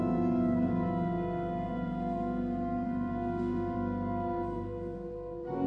Centrum, Haarlem, Nederland - The Müller Organ
Two recordings made on Sunday July 12th 2015 in the Great Church, or Saint Bavo Church, in Haarlem.
Recorded with a Zoom H2. I could not prepare this recording and create a proper set-up; you might hear some noises in the 2nd piece caused by me moving the mic... but I liked the 2nd piece too much to turn this recording down.